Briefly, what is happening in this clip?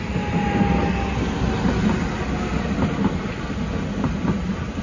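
Red passenger train crossing a road at a level crossing with lowered barriers.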